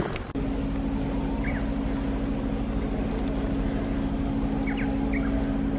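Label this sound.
machine hum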